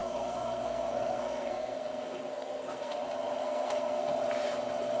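Atlas 618 metal lathe running at a steady speed, driven through belts and pulleys by a converted treadmill DC motor: a steady whine that holds one pitch.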